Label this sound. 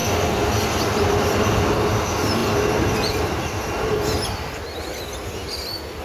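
electric train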